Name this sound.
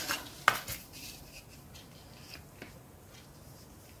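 paper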